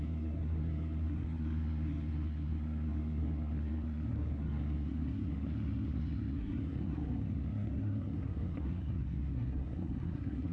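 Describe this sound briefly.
Kawasaki KZ750 motorcycle engine running at a steady cruising speed, its note holding an even pitch throughout.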